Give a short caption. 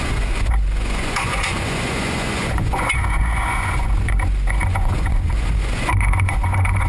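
Steady low background hum, with a few faint knocks and clicks of small metal parts being handled and fitted on a mini-lathe's cross-slide.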